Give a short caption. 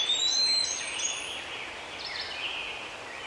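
Several songbirds chirping and singing in quick, sweeping phrases over a steady outdoor hiss.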